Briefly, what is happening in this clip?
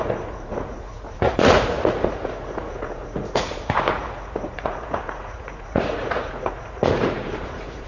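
Christmas-night fireworks and firecrackers going off all around, a scattered, irregular string of sharp bangs and cracks, each with an echoing tail. A few are loud, many fainter.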